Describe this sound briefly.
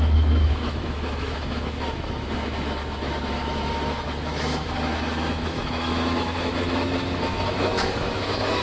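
Triumph Tiger 1200 Explorer's three-cylinder engine and wind rumble heard while riding, a steady low drone.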